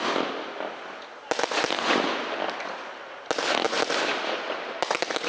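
Sky Crafter 'Raging Inferno' firework cake firing: a cluster of sharp bangs roughly every two seconds as the shots launch and break, each trailed by a fading hiss.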